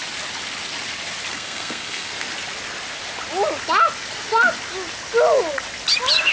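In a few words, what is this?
puppy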